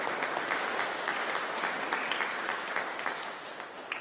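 A congregation applauding, many hands clapping at once, the applause slowly dying away near the end.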